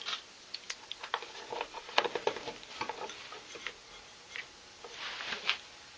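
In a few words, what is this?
PVC pipe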